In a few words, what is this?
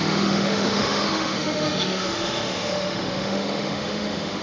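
engine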